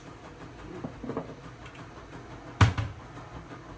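Kitchen handling noises over a steady low hum: a sharp click at the start, a few faint knocks around a second in, and one loud knock about three seconds in.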